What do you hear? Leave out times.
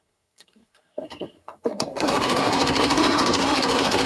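Domestic sewing machine free-motion stitching with the feed dogs lowered, the fabric moved by hand.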